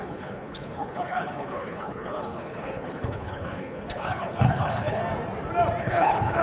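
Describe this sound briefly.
Basketball game sound in an arena.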